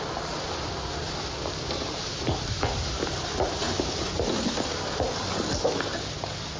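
Steady hiss and crackle of an aged television soundtrack, with a low hum and scattered faint clicks and ticks.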